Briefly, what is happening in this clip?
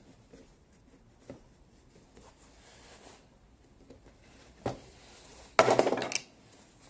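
Pliers clicking, gripping and scraping on the plastic screw-on brush cap of a Makita cordless angle grinder, a cap melted and seized into the housing by electrolysis. There are scattered sharp clicks and a knock.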